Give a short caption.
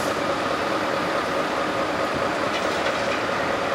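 Scania R650 heavy truck's V8 diesel engine running steadily as the loaded truck moves off slowly.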